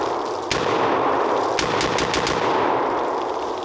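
Springfield Armory SAINT Victor AR pistol firing: one shot under a second in, then a quick string of five shots a little after two seconds in. A long echoing rumble follows the shots and slowly fades.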